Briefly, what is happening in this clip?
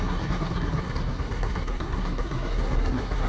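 Tractor engine running steadily with a rapid, even chugging while pulling a loaded trailer over a dirt road.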